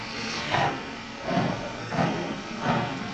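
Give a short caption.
Prussian T 9.3 steam tank locomotive 91 134 pulling away, its exhaust chuffing a little faster with each beat as it gathers speed.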